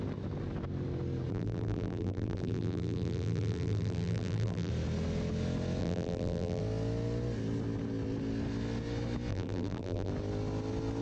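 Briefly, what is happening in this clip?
KTM 1290 Super Adventure S V-twin engine under way.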